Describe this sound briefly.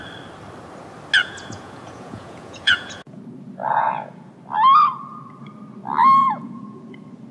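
A flock of mallards quacking together.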